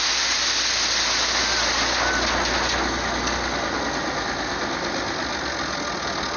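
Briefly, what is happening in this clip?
Massey Ferguson tractor's diesel engine running steadily while its tipper trailer dumps a load of sub-base gravel.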